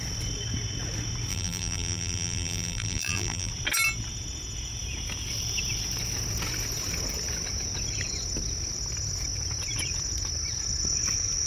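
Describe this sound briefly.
Insects shrilling in one steady, unbroken high tone, with a few sharp knocks and clicks.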